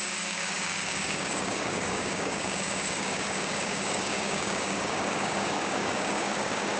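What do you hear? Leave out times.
Electric motors and propellers of a camera drone, heard from on board.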